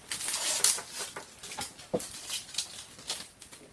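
Crinkling and rustling of clear plastic wrap and a cardboard collectible-figure box being handled and unwrapped, in irregular crackles, with a light knock about two seconds in.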